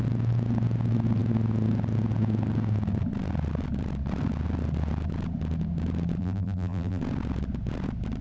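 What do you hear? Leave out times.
Engine of an open-top Jeep Wrangler pulling it along a dirt track, heard from the driver's seat.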